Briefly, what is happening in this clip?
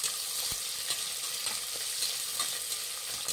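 Sliced onions sizzling in hot oil in an aluminium pressure cooker, frying toward golden brown.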